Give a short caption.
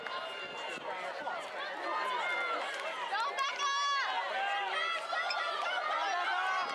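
A crowd of spectators shouting and cheering runners on in a 400 m race, many voices overlapping.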